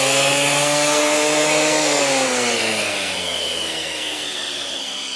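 A 200-watt corded electric sander running: its motor hum and whine hold steady, then sag slowly in pitch and loudness from about two seconds in.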